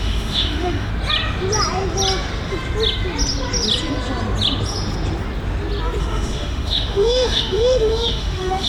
Schinkestr., Neukölln, Berlin - playground, sunday afternoon
playground between Schinkestr. and Maybachufer, within a quite typical berlin backyard (Hinterhof) landscape, warm spring sunday afternoon.
(tech: SD702 Audio technica BP4025)